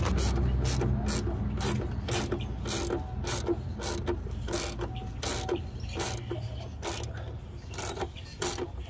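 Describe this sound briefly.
Hand ratchet with an extension driving a bolt.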